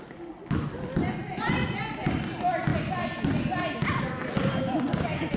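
A basketball bouncing on the gym floor during play, a run of sharp knocks starting about half a second in. Players and spectators are shouting over it in a reverberant gym.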